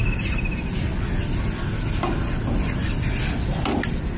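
Rubbing and handling noises with two sharp knocks close together about four seconds in, over a steady low background; short chirps of birds are faint behind.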